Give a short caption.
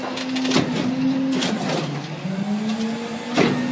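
Rear-loading garbage truck's hydraulic packer crushing a car in its hopper: a steady engine and hydraulic drone under constant crackling and crunching of the car body.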